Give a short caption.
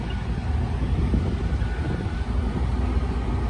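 A vehicle driving on a rough dirt road: a steady low rumble of engine and tyres, with wind buffeting the microphone and occasional low knocks from bumps.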